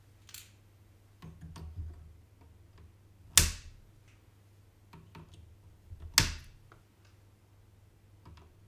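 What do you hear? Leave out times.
Flush cutters snipping the protruding leads of newly soldered capacitors.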